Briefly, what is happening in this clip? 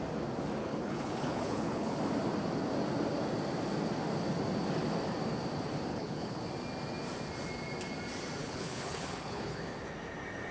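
Subway train running through the station.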